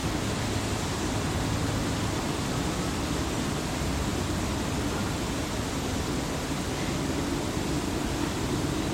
Rue du Craetveld, Bruxelles, Belgique - Les oiseaux
Sur ma terrasse.